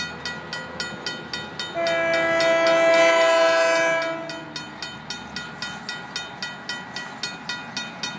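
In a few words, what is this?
crossing bell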